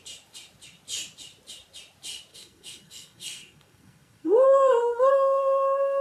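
A woman imitating a steam train with her mouth: a string of about a dozen short hissing 'ch' puffs, three or four a second, then about four and a half seconds in a loud vocal 'woo-woo' train whistle held on one note.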